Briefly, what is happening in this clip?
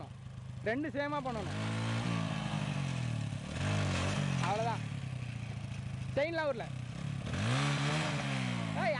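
Motorcycle engine revved again and again, its pitch climbing and dropping back with each throttle blip.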